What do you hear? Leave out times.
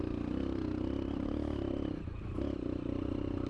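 Honda CRF230F's air-cooled single-cylinder four-stroke engine running under way, its pitch rising and falling with the throttle. It drops off briefly several times as the throttle is rolled off or a gear is changed.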